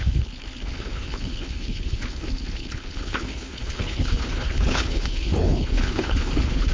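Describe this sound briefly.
Mountain bike riding fast down a dirt singletrack: wind rumbling on the microphone, tyres rolling over dirt and the bike rattling with knocks over bumps.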